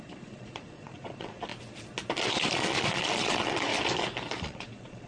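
Rustling and crackling of plastic being handled, loudest for about two seconds midway, with scattered light clicks before and after.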